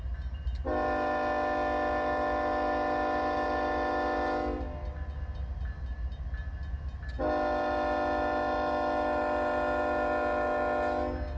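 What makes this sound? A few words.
train horn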